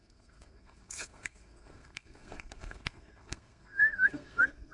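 A person whistling to call a Rottweiler puppy: three short, wavering whistles starting about four seconds in. Before them come scattered light clicks and a short hiss about a second in.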